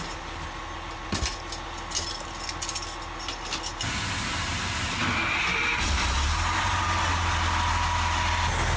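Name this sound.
truck engine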